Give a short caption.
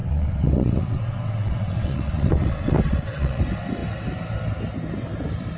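Large wheel loader's diesel engine running under load while it works a grass silage pile.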